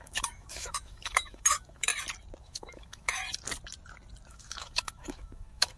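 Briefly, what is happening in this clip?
Close-miked chewing and biting of food, with irregular crunches and wet mouth sounds from two people eating.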